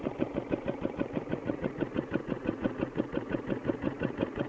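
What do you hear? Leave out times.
Vintage single-cylinder stationary engine running steadily, with an even, rapid beat of firing strokes.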